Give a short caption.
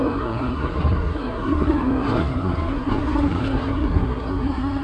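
Mountain bike tyres humming steadily on asphalt, with wind buffeting the camera microphone.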